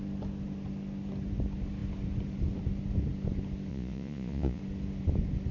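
A steady low mechanical hum, like a motor running, under wind buffeting the microphone, with a few faint clicks.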